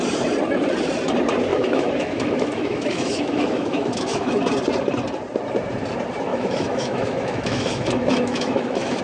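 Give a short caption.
Miniature railroad train running, heard from a passenger car: a steady rumble of the wheels on the track with irregular clicks and clacks over the rail joints.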